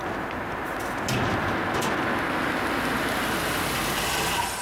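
A car pulling up, its engine and tyres making a steady rushing noise, with two short knocks about one and two seconds in.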